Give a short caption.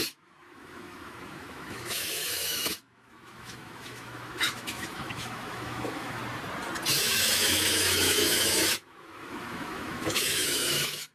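Power drill boring holes into a wooden stool top, four short runs of drilling, each with a motor hum under it and each cut off abruptly. Small knocks and clicks between the runs.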